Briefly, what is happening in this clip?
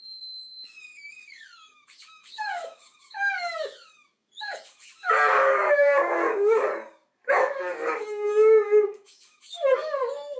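Basset hound howling and whining, a long run of short falling yelps and whines broken by several drawn-out howls.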